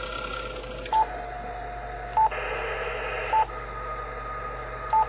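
Yaesu FT-450 transceiver's front-panel beeps: four short, equal beeps about a second apart as its keys are pressed to change from the 12 m to the 10 m band and tune, over the receiver's hiss of band noise, which drops off about half a second in.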